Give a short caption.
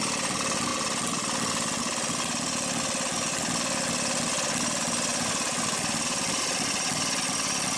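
Two vintage Maytag two-stroke washing machine engines running together, a steady, rapid, rattly firing.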